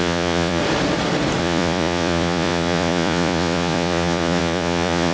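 Laser cutter's exhaust fan and air assist running, a steady rushing noise with a low hum underneath.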